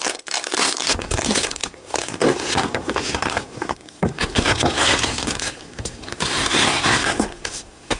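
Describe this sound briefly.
Oreo cookies being crushed to crumbs inside a zip-top plastic bag: the bag crinkles and crackles in irregular bursts, with the cookies crunching.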